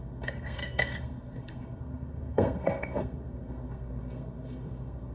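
Kitchen dishes or utensils clinking: a short light rattle about half a second in, then two sharp clinks in quick succession near the middle, the loudest sounds here.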